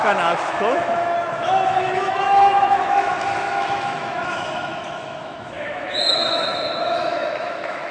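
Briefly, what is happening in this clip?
A basketball bouncing on a gym's hard floor during play, with players' and spectators' voices calling out, echoing in a large sports hall.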